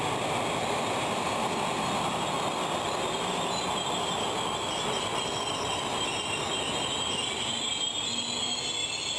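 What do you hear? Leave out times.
Electric-locomotive-hauled passenger train approaching and rolling past.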